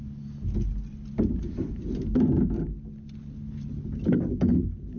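Boat motor running steadily while trolling, a low hum under a rumble, with several heavy thumps and knocks across it.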